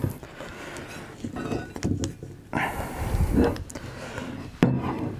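Autoprop H6 feathering propeller being handled on a wooden workbench: irregular metallic clinks, knocks and scrapes as the hub and a loosened blade are turned and shifted.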